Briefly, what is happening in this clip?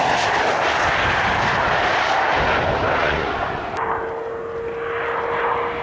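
Sports cars passing at very high speed on an open highway: engine and rushing wind-and-tyre noise swell and fade.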